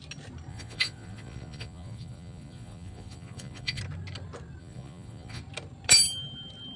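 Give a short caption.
Small metallic clicks and clinks of tools and metal parts being handled on a motorcycle engine's clutch cover.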